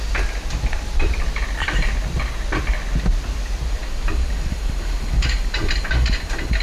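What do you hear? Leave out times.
Rail-guided bobsled cart running along its track: a steady low rumble with frequent irregular clicks and clacks from the wheels on the rail.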